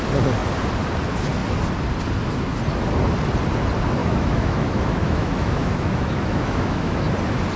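Steady rush of ocean surf breaking over a coral reef flat.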